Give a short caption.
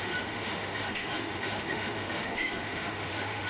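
Steady mechanical running noise, like an engine or machine in the workshop, with a fine rapid ticking and a low hum throughout. A few sharp metallic knocks stand out, from a hammer striking a steel truck leaf-spring bracket.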